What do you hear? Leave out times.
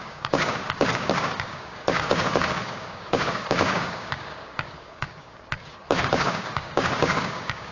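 A 100-shot firework cake firing shot after shot: sharp reports in quick succession, each group trailing off into a noisy burst.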